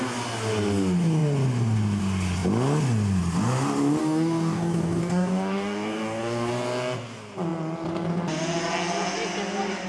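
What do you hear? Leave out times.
Hatchback race cars, a Seat Ibiza among them, accelerating hard up a hill-climb course one after another. Each engine climbs in pitch and drops back at every upshift, and the pitch falls steeply as a car passes close by.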